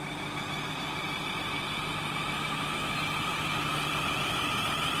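A train running at a station platform: a steady mechanical hum with several held whining tones, growing slowly louder.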